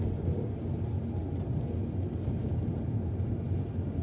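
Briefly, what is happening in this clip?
Mazda MX-6 heard from inside the cabin while driven gently: a steady engine and road rumble, the engine pitch drifting up and down.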